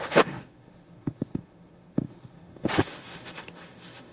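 Handling noise: a string of knocks, clicks and rubs as the hand-held camera is moved about up close, the loudest knock about half a second in and a rougher rubbing burst about three seconds in, over a faint steady low hum.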